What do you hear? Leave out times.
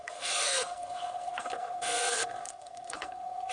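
Bosch cordless drill running in repeated short bursts of whine, drilling a hole in an aluminium bar, with clicks and knocks of handling the drill and workpiece between bursts.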